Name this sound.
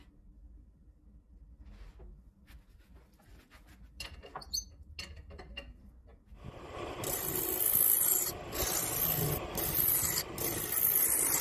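wood lathe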